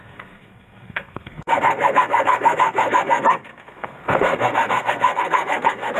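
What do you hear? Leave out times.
Old caulking being scraped off the edge of a washbasin and wall panel with a small blade, short scrapes and clicks at irregular intervals.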